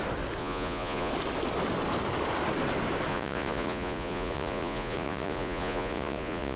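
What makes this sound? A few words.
sea waves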